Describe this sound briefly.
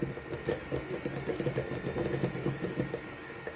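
Bogota rake worked rapidly in and out of the keyway of a brass Lockwood V7 padlock, the standard pin tumblers rattling in quick, irregular clicks.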